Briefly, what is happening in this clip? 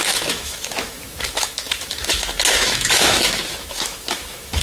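Foil trading-card packs being torn open and crinkled by hand, a continuous run of short crackling rustles, with cards shuffled between them.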